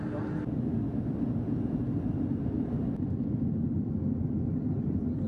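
Jet airliner's engines running on the airfield, heard from outside as a steady low rumble. Near the end it cuts to a different steady cabin drone with a faint high tone.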